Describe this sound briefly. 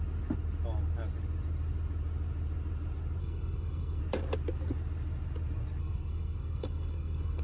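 A steady low machine hum, like an idling vehicle engine, runs throughout, with scattered light clicks and taps as boxes and packaged tools are handled.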